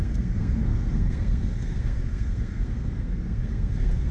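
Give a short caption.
Ford F-150 pickup driving on a dirt road, heard from inside the cab: a steady low rumble of engine and tyres on the dirt surface.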